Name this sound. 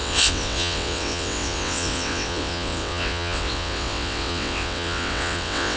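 twig snap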